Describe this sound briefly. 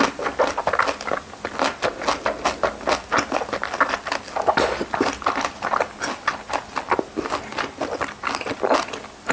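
Close-miked chewing of boiled pork (bossam) and kimjang kimchi: a steady run of crunches and chews.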